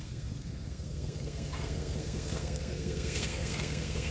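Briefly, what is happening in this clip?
Dry, dead palm fronds crackling and scraping as they are handled, with many sharp crunches, over a truck engine idling steadily.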